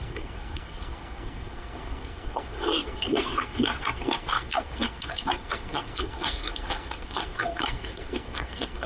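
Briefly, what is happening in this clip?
Close-miked chewing of boiled snail meat: rapid chews and bites in two long runs.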